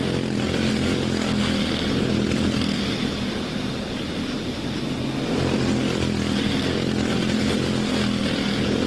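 Several quarter midget race cars with Honda 160 single-cylinder four-stroke engines running at racing speed, the buzz swelling as cars pass close by about two and five and a half seconds in.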